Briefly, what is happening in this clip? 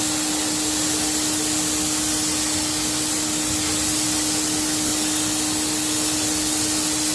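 Graco FinishPro HVLP 9.5 turbine paint sprayer running with a steady hum while the gun sprays chalk mineral paint with a loud hiss.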